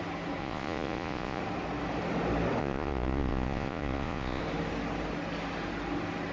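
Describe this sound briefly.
Hot-spring water pouring from a spout into an indoor bath: a steady rush of falling water.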